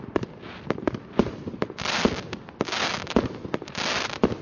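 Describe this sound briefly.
A 49-shot fireworks cake firing.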